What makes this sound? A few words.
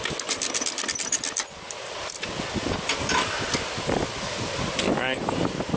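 ratchet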